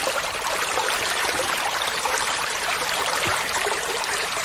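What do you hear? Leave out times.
Shallow stream flowing over rocks: a steady, even babble of running water, bright and light, with little low rumble.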